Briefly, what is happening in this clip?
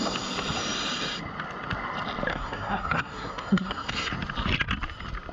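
Scuba regulator heard underwater.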